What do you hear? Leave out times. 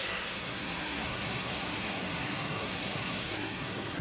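A steady, even noise.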